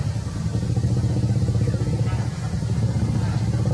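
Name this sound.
engine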